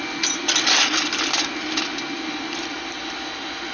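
Small lumps of steam coal clattering off a hand shovel into a model steam locomotive's firebox, a burst of rattling about half a second in and a few lighter clicks after. Under it, the steady hum of the electric blower, a 12-volt car heater motor with a fan, drawing the fire.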